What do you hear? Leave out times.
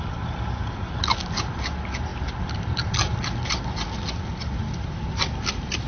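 Raccoon chewing crunchy ring cereal.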